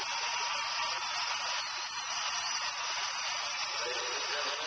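Radio of a Nippon CX473F boombox giving a steady, loud hiss of static, as between stations.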